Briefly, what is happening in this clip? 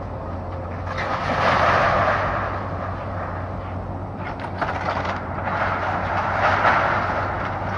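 Komatsu hydraulic excavator's diesel engine running steadily while its arm tears into a house's roof and walls, the wood and roofing cracking, crunching and scraping in several swells.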